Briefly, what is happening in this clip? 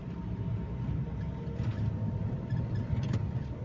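Van's engine and road rumble heard from inside the cabin as it drives slowly, steady throughout, with a few light clicks.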